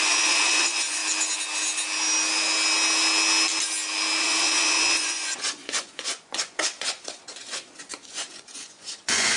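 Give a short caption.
Dremel rotary tool with a cut-off disc cutting a carbon-fibre plate: a high motor whine whose pitch sags each time the disc bites into the plate and recovers as the cut eases.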